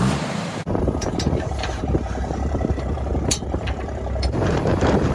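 Pickup truck engine idling close by, a steady low rumble, with a few sharp clicks and clinks as a tow strap is hooked on. Wind buffets the microphone near the end.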